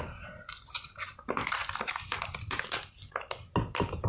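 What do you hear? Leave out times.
Soft plastic squeeze pouch of Heinz barbecue sauce crinkling and clicking as it is handled and squeezed out, a faint scatter of small irregular crackles and clicks.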